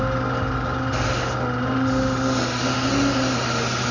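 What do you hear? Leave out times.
Airbrush spraying paint in three bursts of hiss.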